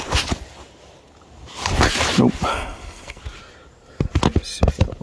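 Handling noises at close range: a few light clicks, a short muffled voice-like sound about one and a half seconds in, then a quick, irregular run of sharp clicks and knocks near the end.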